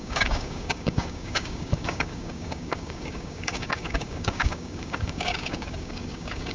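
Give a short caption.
Scattered light clicks and taps of hand tools and small parts on a metal amplifier chassis as capacitors are desoldered and fitted.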